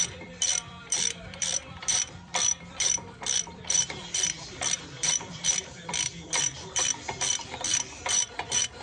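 Hand ratchet wrench clicking as it turns a bolt on a car's front brake caliper, a steady run of sharp clicks about two or three a second.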